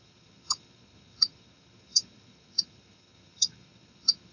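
Computer mouse button clicking faintly, about eight sharp clicks roughly three-quarters of a second apart, as drawing strokes are made one after another.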